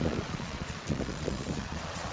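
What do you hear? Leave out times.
Shallow surf washing in over sand, with wind buffeting the microphone.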